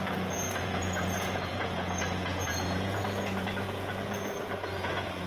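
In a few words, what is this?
bulldozer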